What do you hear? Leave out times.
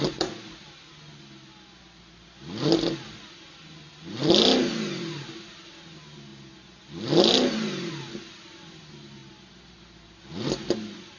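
Audi B8 S5 engine and exhaust being revved in neutral.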